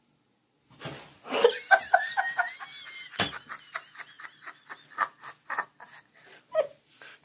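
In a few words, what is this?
laughter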